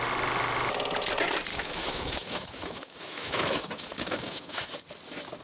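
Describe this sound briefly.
Steel tire chains clinking and jangling as they are draped over a pickup truck's rear tire and fitted by hand.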